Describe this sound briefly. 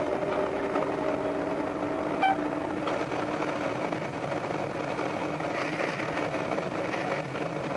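Sanriku Railway 36-200 diesel railcar running, heard from the cab: a steady mechanical drone with a faint engine hum that slowly drifts in pitch, and three brief clicks.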